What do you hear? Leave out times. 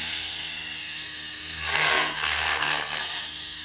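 Align T-Rex radio-controlled helicopter in fast aerobatic flight: a continuous high whine over a deeper rotor drone.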